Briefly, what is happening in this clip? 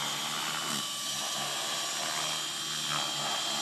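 Several radio-controlled model helicopters flying at once, their engines and rotors making a steady whine of several overlapping pitches.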